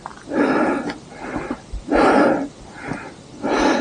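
A climber breathing hard: about five heavy breaths in and out, hissy and unvoiced. He is winded from the climb to the 12,799 ft summit.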